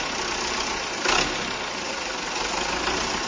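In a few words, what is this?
tractor engine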